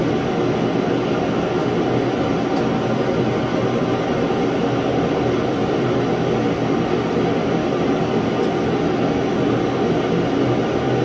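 Propane shop heater running: a steady, loud rushing noise with no breaks.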